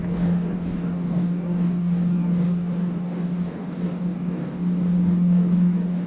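Motorboat engine running steadily, a low hum that grows louder about four and a half seconds in.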